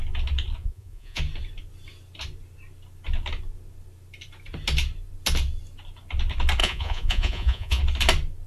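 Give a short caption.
Typing on a computer keyboard.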